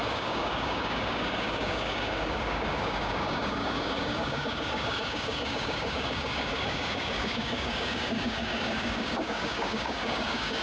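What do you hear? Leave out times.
Narrow-gauge steam train, hauled by the locomotive Mountain Prince, approaching round a curve with a steady rumble.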